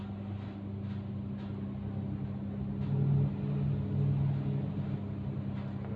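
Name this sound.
hum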